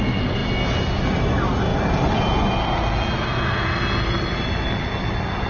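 Fighter jet engine running on afterburner: a loud, continuous roar with a high whine, one strand of which slowly falls in pitch.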